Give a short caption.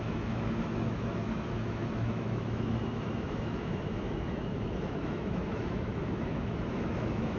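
Alstom R160A subway train pulling out and running off into the tunnel.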